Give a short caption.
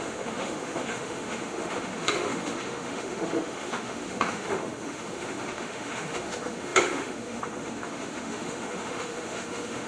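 Spatula stirring chicken giblets and vegetables in a wok, scraping through the curry, with a few sharp knocks of the spatula against the pan.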